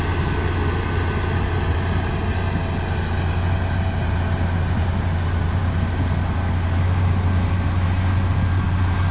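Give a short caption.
Diesel engine of a LiuGong padfoot soil-compactor roller running steadily as the machine works over loose soil, with a steady low hum.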